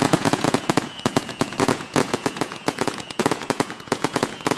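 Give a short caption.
Professional display fireworks.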